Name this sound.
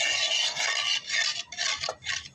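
ladle in wok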